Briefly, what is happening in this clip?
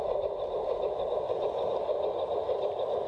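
LGB G-scale garden railway trains running, with electric motors whirring and wheels rolling on the rails.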